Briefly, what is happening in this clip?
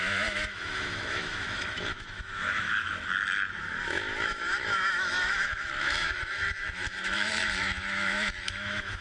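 250cc four-stroke motocross bike engine revving hard, its pitch climbing and falling through the gears, with wind rushing over the helmet-mounted camera. The throttle is chopped briefly a few times.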